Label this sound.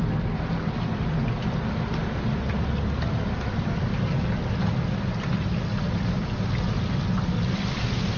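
frying oil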